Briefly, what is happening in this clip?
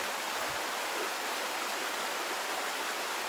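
Spring water pouring steadily from a pipe into a plastic water jug: an even splashing rush.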